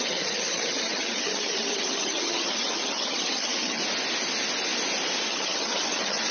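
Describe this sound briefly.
Waterfall.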